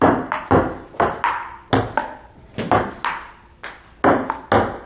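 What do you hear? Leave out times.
Table tennis rally.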